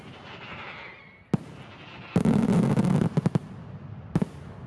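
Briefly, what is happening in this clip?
Daytime aerial firework shells bursting.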